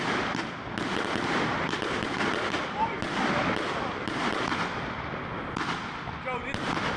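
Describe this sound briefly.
The U31415 Triplex, a 288-shot firework cake, firing continuously.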